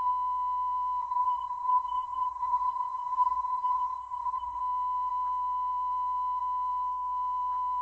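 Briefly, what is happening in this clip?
Steady 1 kHz sine-wave test tone, unbroken.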